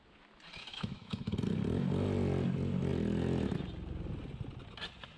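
Motorcycle engine growing louder over about a second, loud for about two seconds, then fading away, as a bike rides past close by.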